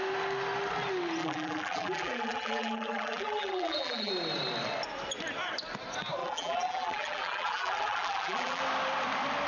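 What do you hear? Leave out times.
Basketball game sound: a ball dribbling on a hardwood court with short clicks and knocks, over the steady chatter of an arena crowd.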